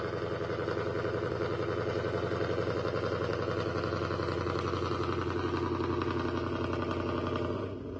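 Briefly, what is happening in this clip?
Ford Mustang GT's 5.0-litre V8 starting by remote after sitting a few days.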